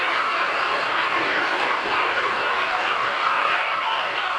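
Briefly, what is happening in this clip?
Model train running along the track: a steady rolling rush of wheels on the rails.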